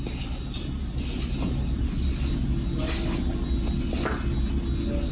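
Steady low rumble of background noise, with a few faint clicks and taps as the cap of a small oil bottle is twisted open and handled.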